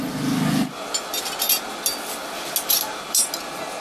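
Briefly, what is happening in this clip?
Steel angle-iron frame and a steel try square clinking and scraping as they are shifted and squared up on a concrete floor, with scattered sharp taps.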